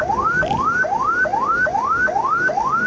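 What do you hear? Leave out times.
Ambulance siren in yelp mode.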